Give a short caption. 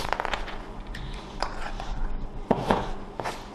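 Handling noises at a work table.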